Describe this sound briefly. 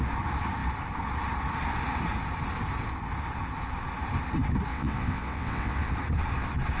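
Mountain bike rolling along a gravel forest track: a steady rush of wind and tyre noise.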